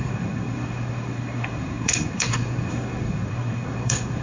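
Clicks of a Peavey IPR2 2000 DSP power amplifier being switched on: two quick clicks from the push-on power switch about two seconds in, then a single louder click about four seconds in as the power relay engages, a sign that the repaired amp is powering up. A faint low hum runs underneath.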